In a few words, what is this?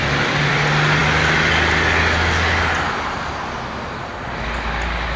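truck engine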